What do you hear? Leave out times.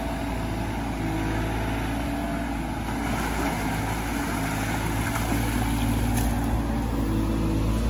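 Diesel engines of compact Bobcat equipment running. First a track loader with an attachment.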